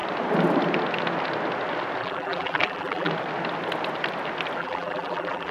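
Steady rain falling on clay roof tiles, with scattered drips and ticks of water off the tiles. A low rumble of thunder fades out in the first second.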